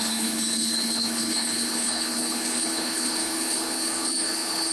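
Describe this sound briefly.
Belt-driven Hodson and Gault 110 V DC generator set and the universal motor it feeds running up to speed.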